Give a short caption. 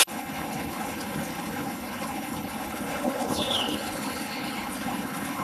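Heavy hail falling on a covered porch roof, deck and yard, heard from under the porch: a loud, dense, steady din of hailstones striking.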